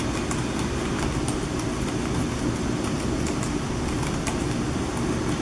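Small keys of the OneGx1 mini laptop's keyboard clicking lightly and irregularly as it is thumb-typed, several presses a second, over a steady low background rumble.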